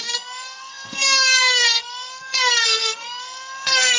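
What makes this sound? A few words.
electric planer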